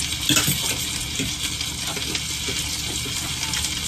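Steady sizzle of a hot frying pan that has been searing steak, with one sharp click about half a second in.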